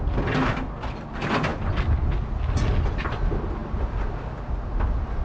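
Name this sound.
scrap metal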